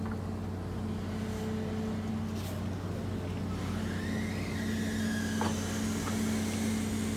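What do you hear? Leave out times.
Hydraulic excavator's diesel engine running steadily with a low, even hum as the bucket digs and dumps sand, with scattered sharp knocks and clanks.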